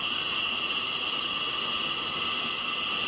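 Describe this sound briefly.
Steady chorus of Borneo rainforest cicadas: several high, even buzzing tones held without a break over a faint hiss.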